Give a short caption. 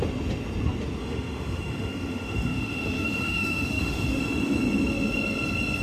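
Great Northern Class 717 electric multiple unit moving slowly through the platform, a steady whine from its traction equipment over the rumble of its wheels on the rails.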